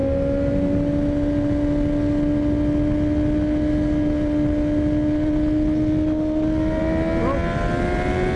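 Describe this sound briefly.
Suzuki GSX-R600 sportbike's inline-four engine running under way through loud pipes, its note holding steady and slowly climbing.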